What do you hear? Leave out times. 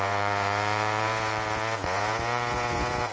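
McCulloch 10-10 Automatic two-stroke chainsaw running at high revs while cutting through a fallen log, its pitch wavering up and down as the chain loads in the wood.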